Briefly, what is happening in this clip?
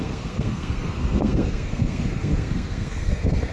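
Wind buffeting the microphone.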